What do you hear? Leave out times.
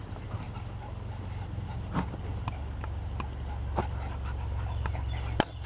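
Small poodles barking.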